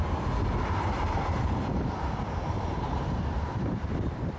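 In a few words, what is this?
traffic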